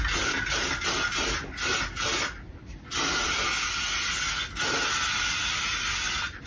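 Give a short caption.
Aerosol hair spray (a shine spray) hissing from the can in a series of bursts.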